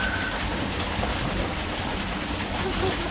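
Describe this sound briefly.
A small boat underway with a Golden Motor L-05 electric outboard running: a steady rushing of water and wind with a low rumble.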